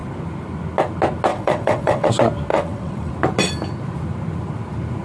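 Sharp metal clinks and knocks, about nine in quick succession, as a motorcycle muffler's inlet pipe is worked into the muffler body until it seats. A last knock follows, with a brief metallic ring.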